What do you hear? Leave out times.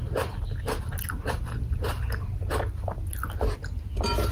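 Close-miked eating of a tortilla wrap filled with black beans, lettuce and tomatoes: irregular sharp crunches and wet chewing sounds.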